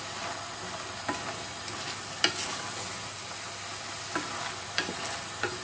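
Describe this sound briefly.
Wooden spatula stirring red lentils and Malabar spinach in an aluminium pot, with several sharp taps and scrapes of the spatula against the pot, over a steady hiss of the food cooking on the gas flame.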